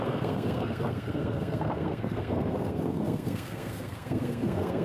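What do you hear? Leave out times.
Wind rumbling on the microphone of a moving motorcycle, with the bike's engine running steadily underneath as it rides over a rough stone road.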